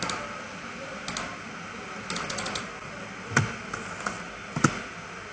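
Computer mouse clicks and keyboard key presses: sharp, scattered clicks, including a quick run of several about halfway through and a few heavier single clicks near the end.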